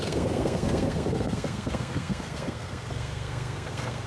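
Pontiac Grand Prix GT's 3.8-litre V6 running at a low idle as the car creeps forward onto the trailer, with scattered clicks and crackles in the first few seconds.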